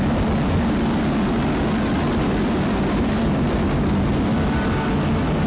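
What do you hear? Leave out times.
Dense fireworks barrage: many bursts and crackling fountains running together into a steady, loud noise with no separate bangs standing out.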